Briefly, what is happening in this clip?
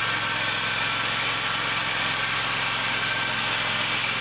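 Small engine of a riding lawn mower running steadily while the mower creeps forward with the home-built log hauler.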